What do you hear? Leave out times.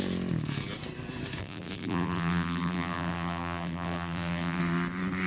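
Dirt bike engines revving hard and dropping back over and over, the pitch climbing and falling with throttle and gear changes.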